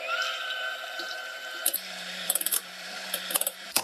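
Electric hand mixer whipping heavy cream in a glass bowl: a steady motor whine that rises a little in pitch as it comes up to speed at the start, then changes tone about halfway through, with light clicks of the beaters in the bowl near the end.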